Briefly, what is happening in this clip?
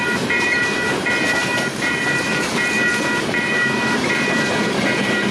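Freight cars (boxcars, a covered hopper, tank cars) rolling past on the rails with a steady rumble and clatter of wheels. Over it, the grade-crossing bell rings on and on in an even repeating pattern.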